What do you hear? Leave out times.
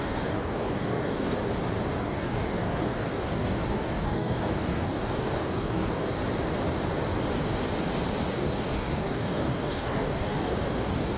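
Steady rushing air noise of a robotic car paint booth's ventilation, with no distinct machine rhythm.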